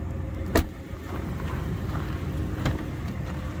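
Pickup truck engine idling, a steady low rumble, with a sharp click about a second in.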